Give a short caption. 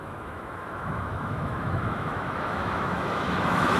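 Steady open-air background with a few short, high chirps of a small bird.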